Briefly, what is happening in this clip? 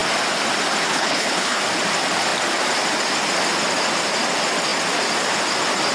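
Steady rush of a shallow, rocky woodland stream, with a constant high-pitched chirring of insects over it.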